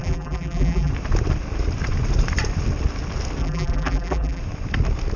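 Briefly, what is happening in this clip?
Mountain bike rolling over a loose, rocky gravel track: tyres crunching and scattered clicks and rattles from stones and the bike, under a heavy rumble of wind buffeting the microphone.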